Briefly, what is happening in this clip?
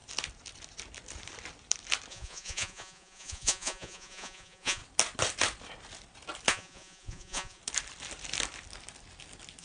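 A parcel bound in brown plastic packing tape being cut and torn open with a knife, its wrapping and the plastic bags inside crinkling, crackling and tearing in irregular handling noises.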